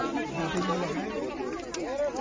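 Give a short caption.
Crowd chatter: several people talking at once, with no single voice standing out.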